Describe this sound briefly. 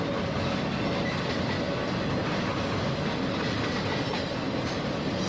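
Freight cars rolling steadily across a steel railway bridge: a continuous rumble of wheels on rail, with scattered clanks and clacks at rail joints and a thin, high wheel squeal at times.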